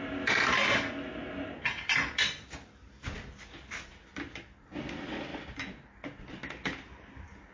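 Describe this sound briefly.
Cutlery clinking and the wire racks of a Whirlpool WFO3P33DLXUK dishwasher rattling as they are handled.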